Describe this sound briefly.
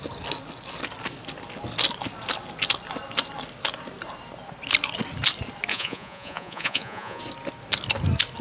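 A person chewing crunchy food with a microphone held right at the mouth.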